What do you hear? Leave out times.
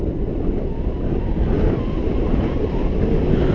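Airflow buffeting the camera's microphone during a tandem paraglider flight: a heavy, low rumble that surges and eases.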